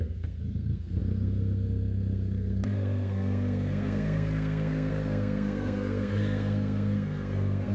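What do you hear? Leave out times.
Kia K3 GT's 1.6-litre turbocharged petrol engine, swapped into a 1999 Kia Pride, fires up for its first start and runs steadily.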